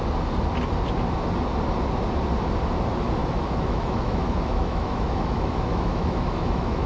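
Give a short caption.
Steady rushing airflow and engine hum inside a Boeing 737-800 flight deck, descending on approach with flaps extended.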